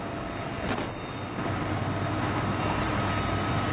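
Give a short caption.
Military helicopter turbine engines and rotors running on the flight line: a steady turbine whine over rotor and exhaust noise.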